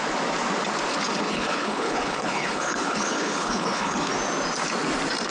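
Steady rush of a shallow creek's flowing water, with a few faint high chirps from insects or birds in the middle. Several light clicks come about four and a half seconds in, then one sharp snap, the loudest sound, as the rod is swept up.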